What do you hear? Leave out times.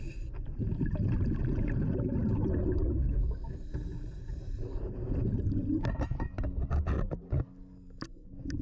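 Scuba diver breathing underwater through a regulator.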